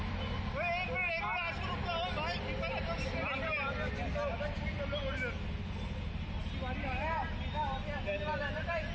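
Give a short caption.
Players' voices talking and calling out at a distance across the pitch, over a steady low rumble.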